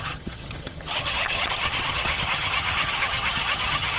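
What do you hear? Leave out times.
Steady outdoor background noise on a fishing boat on open water.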